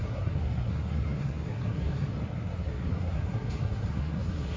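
Steady low rumble, with two light clicks near the end.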